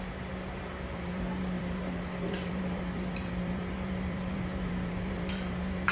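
A spoon clinking lightly against small steel bowls and jars, about four times from the middle on, the last the loudest, over a steady low hum.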